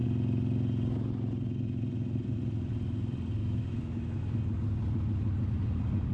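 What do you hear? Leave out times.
Harley-Davidson Iron 883's air-cooled V-twin running under way on the road.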